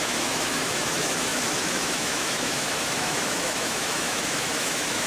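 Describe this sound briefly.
Steady, even background hiss with no distinct sound in it.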